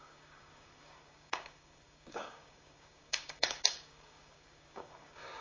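A man slapping his own cheeks with his palms, trying to wake himself up. There are single sharp smacks, then three quick ones in a row about three seconds in, which are the loudest, then one more.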